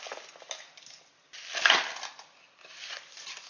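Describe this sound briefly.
A string of kitchen handling noises.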